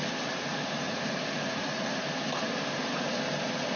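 Spice paste frying in oil in a wok: a steady sizzle with a faint steady hum under it, and one light click a little past the middle.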